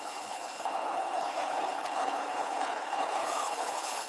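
A steady, even rushing noise from a film soundtrack, heard through a screen's speaker and recorded off it, that cuts off suddenly near the end.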